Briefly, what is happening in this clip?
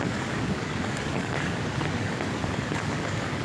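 Steady rain falling on a wet dirt road, an even hiss with scattered sharp ticks of individual drops.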